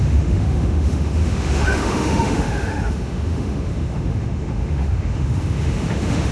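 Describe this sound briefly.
Ocean surf washing onto the shore, a steady rush that swells and eases, with wind buffeting the microphone.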